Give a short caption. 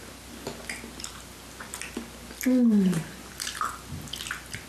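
Eating sounds: soft, creamy durian flesh being squished and chewed, with small clicks of forks on plates.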